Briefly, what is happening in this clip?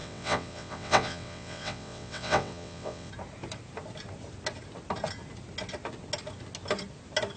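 Irregular sharp clicks and taps of a screwdriver on the heatsink screws and the metal and plastic parts inside a desktop computer case.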